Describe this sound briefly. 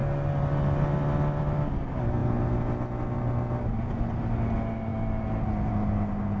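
A 125 cc two-cylinder chopper's engine running under way at a steady cruise.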